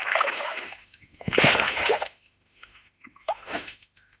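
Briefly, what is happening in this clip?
Water splashing and sloshing in three bursts.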